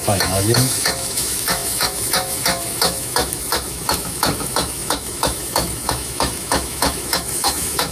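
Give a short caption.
Metal spatula scraping and clicking against a wok while stir-frying diced chicken, onion and egg, with sizzling underneath.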